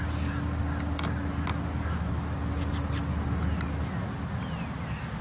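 Steady low engine hum that drops away about two-thirds of the way through, with a few sharp clicks and faint chirps over it.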